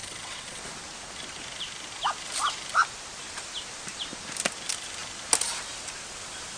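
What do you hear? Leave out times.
Outdoor animal calls.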